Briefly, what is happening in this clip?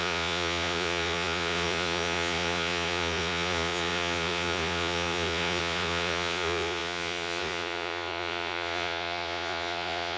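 Milling machine running, its cutter taking a 1.5 mm roughing pass along a steel beam under power feed: a steady machine hum with the grinding of the cut.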